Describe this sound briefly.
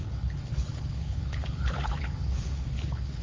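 Small water splashes and rustles as the baited line of a long bamboo fishing pole is worked into muddy canal water, over a steady low rumble.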